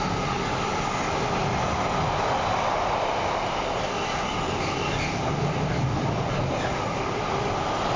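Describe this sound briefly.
Container train hauled by a Class 66 diesel locomotive passing at speed.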